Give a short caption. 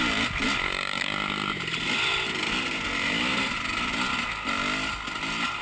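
A 2011 KTM 300 two-stroke single-cylinder dirt bike engine, heard from on board, revving up and down as the bike is ridden along a bush trail.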